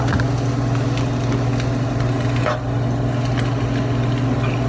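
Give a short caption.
Chicken frying in a pan, a faint sizzle over a steady low hum, with a few clicks of a metal utensil against the pan.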